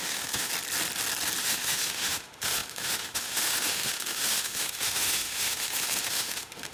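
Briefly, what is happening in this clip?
Plastic packaging crinkling as it is handled and pulled at during unboxing.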